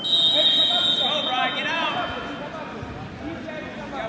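A long shrill whistle blast that lasts about two seconds, two steady piercing pitches sounding together, over shouting voices.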